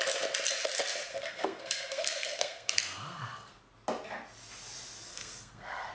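Small spiral-shelled sea snails tumbling out of a glass jar onto a plate: a dense clatter of shells for about three seconds, then a single sharp knock about a second later.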